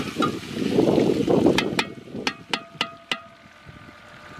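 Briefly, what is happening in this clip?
Metal ladle stirring and scraping duck and potatoes frying in an aluminium pot, with sizzling.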